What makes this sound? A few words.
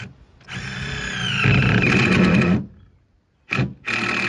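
impact driver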